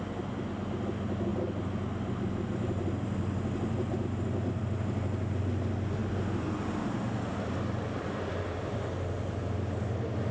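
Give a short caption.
Class 43 HST power car's MTU diesel engine running as the train draws slowly into the platform.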